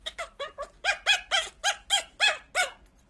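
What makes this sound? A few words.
dog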